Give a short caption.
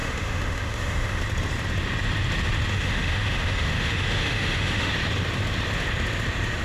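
Steady hum of the filming aircraft's motors and propellers, pitched with a deep low end.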